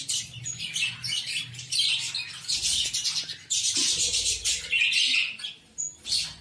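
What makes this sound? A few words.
budgerigar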